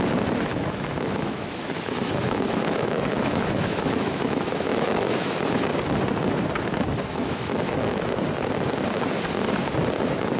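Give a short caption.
Fireworks display: aerial shells bursting one over another in a continuous barrage of bangs and crackling, with no pause.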